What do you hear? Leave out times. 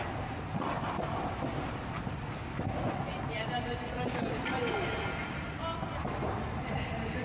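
Children's voices talking and calling across the tennis hall, with scattered sharp knocks of tennis balls being struck by rackets and bouncing on the clay court.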